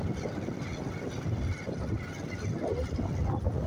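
Wind buffeting the microphone, an uneven low rumble that rises and falls in gusts.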